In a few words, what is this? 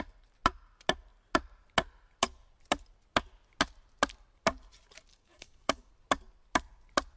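hatchet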